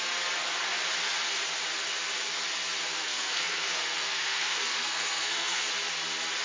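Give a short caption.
Electric quadrotor's rotors buzzing steadily in flight, with a thin high whine above the hum.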